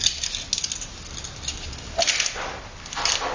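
Light metallic clinks and rattles of a feeler gauge set being handled and slipped in to check intake valve clearance, in several short, separate bursts.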